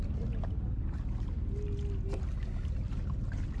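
A boat under way on the water: a steady low rumble of engine, wind and water noise.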